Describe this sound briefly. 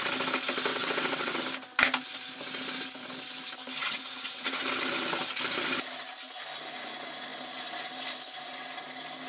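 Rusty steel cleaver blade being hand-sanded, abrasive rubbing back and forth over the metal.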